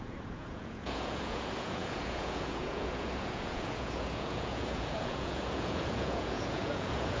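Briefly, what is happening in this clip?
Small waves washing up on a sandy beach, a steady hiss of surf with no distinct breaks.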